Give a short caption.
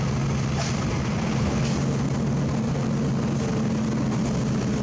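Heavy self-loader truck's diesel engine droning steadily with road noise while driving, heard from the cab.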